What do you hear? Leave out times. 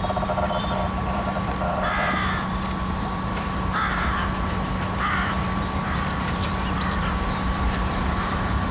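Bird calls, four short harsh calls.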